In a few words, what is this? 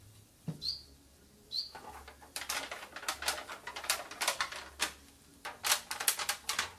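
crinkling packaging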